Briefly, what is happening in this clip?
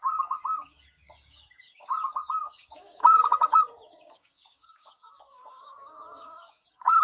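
Zebra dove (perkutut) cooing.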